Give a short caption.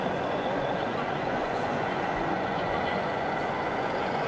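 1:14 scale RC Mercedes-Benz Actros tanker truck driving slowly, its sound module playing a steady diesel truck engine, heard over the constant noise of a busy exhibition hall.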